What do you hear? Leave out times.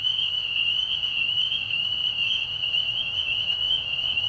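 A dense chorus of pond frogs calling: many high-pitched notes overlapping into one steady, unbroken din.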